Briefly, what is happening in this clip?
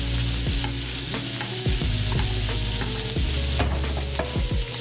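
Salmon fillets frying in butter in a skillet, sizzling steadily, while a metal spoon scrapes and clinks against the pan as the butter is spooned over them.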